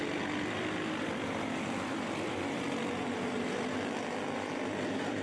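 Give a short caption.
A pack of junior sprint cars racing, several small engines running together in a steady drone.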